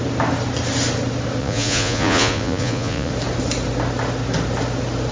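Cut magazine paper being handled and pressed down by hand onto glued paper: a few soft rustles and scrapes, with a sharper tap about two seconds in, over a steady low hum.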